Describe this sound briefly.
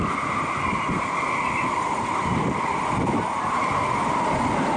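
Strong typhoon wind buffeting the microphone in gusts, with a steady high whine that wavers slightly in pitch.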